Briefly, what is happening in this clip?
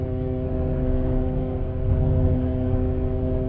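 A steady hum made of several fixed pitches, over an uneven low rumble.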